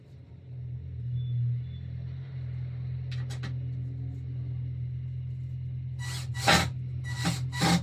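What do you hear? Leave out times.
Cordless drill driving a screw into a wooden shelf upright.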